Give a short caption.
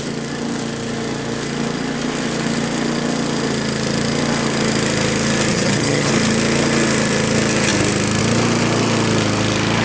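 Walk-behind lawn mower engine running steadily while mowing tall ragweed, growing louder as the mower comes closer.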